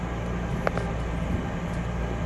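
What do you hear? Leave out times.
Steady low room hum.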